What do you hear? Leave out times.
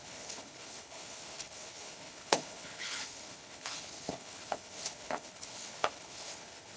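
Hands pulling and tightening cords into a knot.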